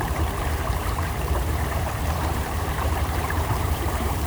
Electric boat ripples, Horsey Broad, Great Yarmouth, UK - Electric boat rippling through water channel in reeds
A beautiful March day on a slow moving small electric boat hired for 2 hours to enjoy the broads and channels in this peaceful landscape. Several Marsh Harriers were gliding overhead, sometimes displaying to each other. The electric motor sound is audible but compared to diesel thankfully quiet.